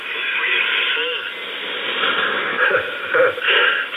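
Amateur radio single-sideband transmission on the 40 m band, heard through a software-defined radio receiver: band noise and hiss with a faint voice beneath it, then a voice coming through more strongly a little over three seconds in.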